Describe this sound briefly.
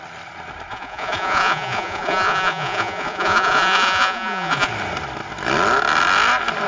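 Yamaha YZF-R1 inline-four engine with an aftermarket slip-on silencer, revved hard while the bike stands.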